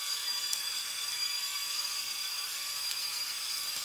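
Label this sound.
hum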